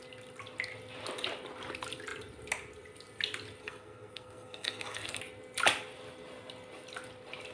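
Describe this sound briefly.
Hands squeezing and crumbling lumps of soft mud in a plastic tub of water: irregular splashing, sloshing and dripping.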